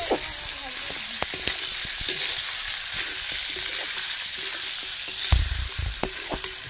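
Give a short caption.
Duck meat sizzling in a metal wok while a metal spatula stirs it, scraping and clicking against the pan.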